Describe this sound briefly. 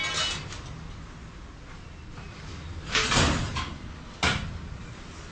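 Sheet-metal office furniture clanking as it is handled and dumped for scrap.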